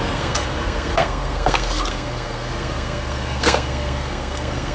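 A steady low hum with a few scattered sharp clicks and taps, the loudest a little over a second in and a quick double click near the middle.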